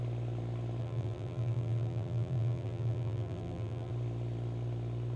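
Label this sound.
car engine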